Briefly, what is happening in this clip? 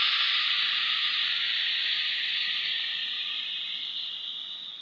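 Chicken gizzards and livers sizzling in hot oil in a pan with garlic, ginger and onion. The sizzle slowly fades.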